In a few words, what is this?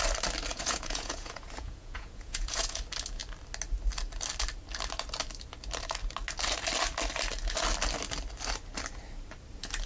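card pack wrapper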